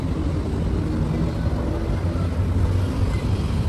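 Ford Mustang convertible's power soft top closing, over the steady low hum of the car running.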